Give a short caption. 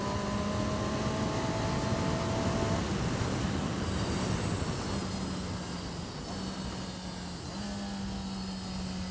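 Sport motorcycle engine running under way over rushing wind and road noise.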